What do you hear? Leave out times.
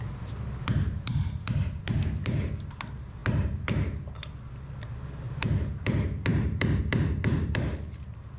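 Hammer striking a cold chisel, chipping out old concrete along the base of a fibreglass boat's hull stringer.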